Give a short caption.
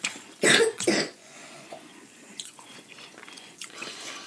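Close-up eating sounds of people eating a crab seafood boil: chewing and biting.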